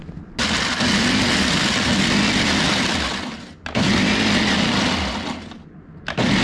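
Countertop blender grinding dry onion-ring snack chips to a fine powder. It runs in three pulses of a few seconds each, starting about half a second in, about four seconds in and just before the end, and the motor winds down between pulses.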